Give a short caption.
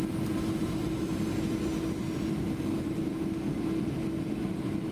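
Cabin noise of a Boeing 737-800 on final approach: the CFM56-7B jet engines give a steady loud hum under a rush of air.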